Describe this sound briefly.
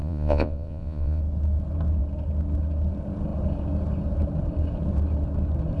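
Steady low wind-and-road rumble on a bicycle-mounted camera while riding along a wet asphalt road.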